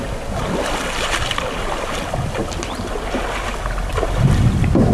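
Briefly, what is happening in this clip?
Kayak paddling.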